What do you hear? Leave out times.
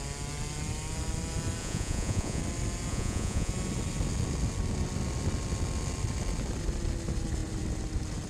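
Onboard sound of a two-stroke racing kart engine at high revs, its pitch rising along the straights and dropping each time it slows for a corner.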